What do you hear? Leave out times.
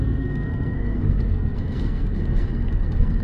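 City bus heard from inside while riding.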